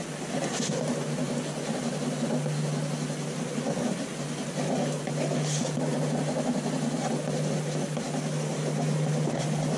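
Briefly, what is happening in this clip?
Soft HB graphite pencil writing cursive on a journal page, scratching faintly and continuously with a few sharp clicks.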